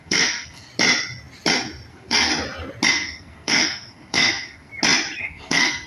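A steady series of sharp knocks, about one and a half a second and nine in all, each ringing briefly.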